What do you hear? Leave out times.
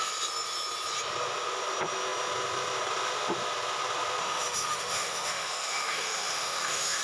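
Homemade table saw, its blade set through a plywood top, running steadily with a constant whine. It rips through wood in several passes and runs free in the short spells between them.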